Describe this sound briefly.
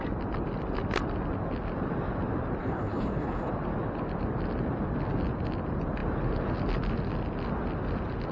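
Steady rumble of a bicycle rolling over pavement, with wind on the microphone. A few sharp clicks or knocks cut through.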